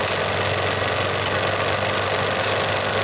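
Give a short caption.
Old-film crackle effect.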